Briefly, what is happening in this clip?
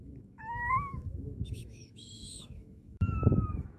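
Cats meowing.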